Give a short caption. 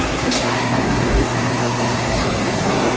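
Miele vacuum cleaner running steadily, its motor pitch rising and falling slightly, with a few short clicks.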